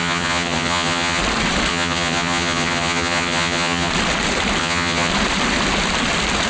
dresden, hauptstr, small classical fountain
small classical fountain in the marketing zone
soundmap d: social ambiences/ listen to the people - in & outdoor nearfield recordings